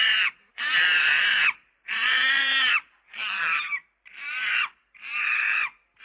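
A monkey's high-pitched cries, about seven in a row at roughly one a second. The first three are longer and louder, and the later ones are shorter.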